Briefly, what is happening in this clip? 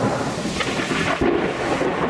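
Thunderstorm.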